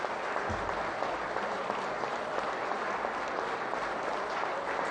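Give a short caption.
A large roomful of people applauding, starting suddenly and carrying on steadily.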